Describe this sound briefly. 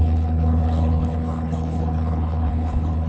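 Small single-engine propeller plane flying overhead, a steady drone with a low hum.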